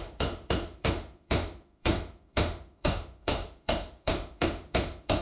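About sixteen steady hammer taps on a metal bearing driver, roughly three a second, each with a short metallic ring, driving a new spindle bearing down into a Craftsman T110 mower deck's spindle housing until it seats.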